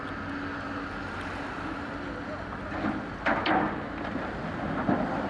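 Steady engine hum from the working ship and excavator, under wind on the microphone. A few sudden loud sounds stand out a little past the middle, with one more a second or so later.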